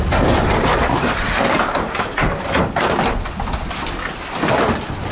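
Sheets of tin being pulled off a stack and handed along, with repeated scrapes and clatters, one of the sharpest about five seconds in.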